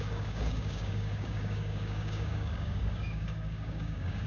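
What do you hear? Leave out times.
Heavy diesel engine of earthmoving machinery running steadily, a low, even drone with no marked revving or impacts.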